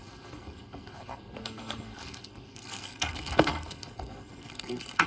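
Cables and a power adapter in plastic bags rustling and crinkling as they are handled and set down on a wooden table, with bursts of louder knocks and crinkles about three and a half seconds in and again about five seconds in.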